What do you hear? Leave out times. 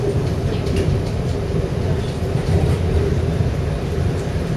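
Škoda 15T tram running, heard from inside: a steady rumble of wheels on the rails under a steady whine.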